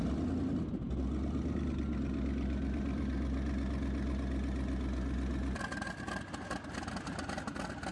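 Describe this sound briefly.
A 900-horsepower custom airboat engine starts suddenly and runs loud and steady, driving its spinning caged propeller, while it warms up. Its pitch shifts a few times.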